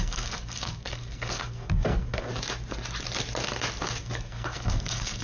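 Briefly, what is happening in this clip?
Foil-wrapped trading card packs crinkling as they are handled, pulled from their boxes and set down on the pile, with a few dull knocks of the boxes being set down.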